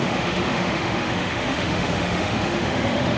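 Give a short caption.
Steady rumble of a passing vehicle.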